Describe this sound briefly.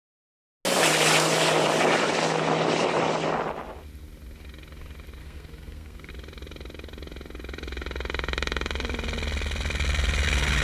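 A helicopter flying low toward the microphone.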